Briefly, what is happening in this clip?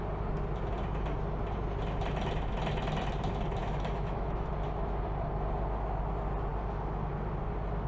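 Cabin sound of a MAN Lion's City G articulated city bus under way: the engine and drivetrain run steadily over road noise, with scattered clicks and rattles from the interior.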